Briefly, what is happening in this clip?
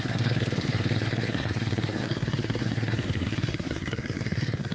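Retrofit 10 hp Tecumseh single-cylinder engine on a BCS two-wheel tractor, running steadily in neutral at part throttle just after being started.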